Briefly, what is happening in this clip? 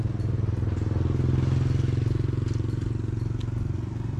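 A motorcycle passing by.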